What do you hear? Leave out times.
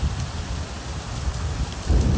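Rainstorm: steady rain pouring onto a surface with rolling thunder underneath.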